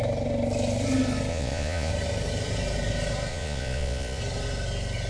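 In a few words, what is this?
elephant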